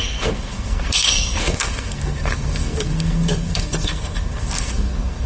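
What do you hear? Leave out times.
Hand-tool work on an engine: scattered light metal clicks and scrapes as a stud is worked out with a double nut.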